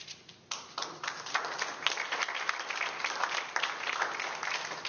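Audience applauding, starting within the first second: a dense patter of many hands clapping.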